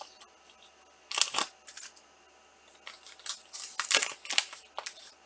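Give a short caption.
Thin plastic card sleeve and rigid plastic toploader crinkling and rustling as a trading card is handled and sleeved.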